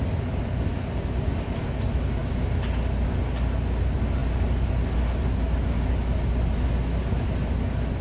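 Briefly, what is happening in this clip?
Steady low rumble of a standing MARC diesel commuter train, heard inside the coach.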